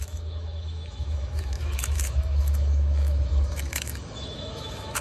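A few crisp crunches as teeth bite into a wafer ice cream cone, about one and a half, three and a half and four and a half seconds in, over a steady low rumble.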